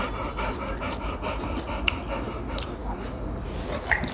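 Rottweiler panting softly in quick, even breaths, with a few faint clicks.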